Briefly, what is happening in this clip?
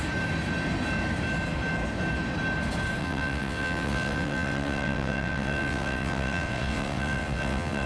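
Freight cars of a passing train rolling steadily over the rails with a continuous low rumble of wheels. Over it the grade-crossing bell gives a steady high ringing tone.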